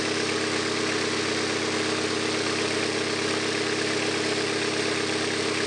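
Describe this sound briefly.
2.2-litre Ecotec inline-four engine idling steadily with its exhaust not yet hooked up, giving a loud, raw note that sounds mean.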